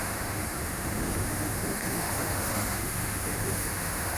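Steady rushing noise of wind and sea around a small boat, with the low, even hum of the boat's motor underneath.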